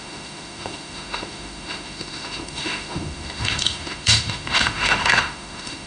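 Close-up mouth sounds of eating seafood: chewing and crunching that begin about three seconds in, with a sharp crack just after four seconds.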